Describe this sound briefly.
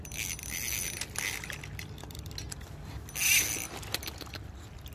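Steady wind rumble on the microphone at the water's edge.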